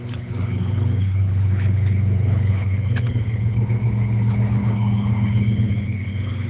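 A low, steady droning hum that grows louder about half a second in and eases off near the end, with a faint high steady tone above it and a few light clicks.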